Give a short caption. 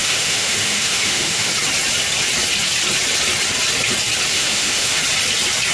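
Insects chirring steadily with a repeating high chirp.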